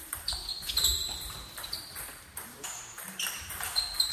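Celluloid-type table tennis ball knocking back and forth between bats and table in a doubles rally: a string of sharp clicks roughly a second apart, some followed by a brief high ring.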